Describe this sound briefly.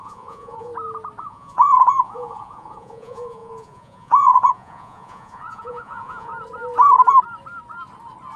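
Zebra dove (perkutut) singing.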